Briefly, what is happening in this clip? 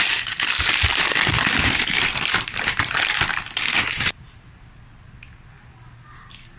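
Plastic shrink-wrap film being torn and peeled off a packaged young coconut, crinkling and crackling.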